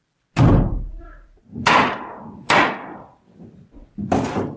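Hammer blows knocking on a wooden board, punching a leather washer: three sharp knocks, then a softer one near the end.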